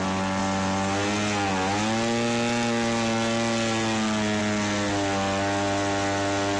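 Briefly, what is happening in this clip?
Zenoah G26 26cc two-stroke gas engine with magneto ignition, cowl off, running in a quarter-scale J-3 Cub model airplane. It runs steadily.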